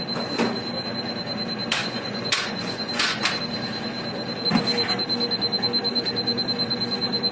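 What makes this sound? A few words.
oven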